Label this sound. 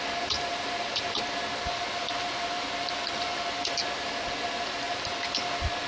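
computer keyboard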